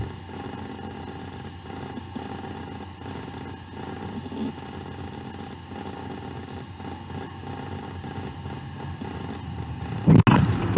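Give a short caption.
Car door being opened.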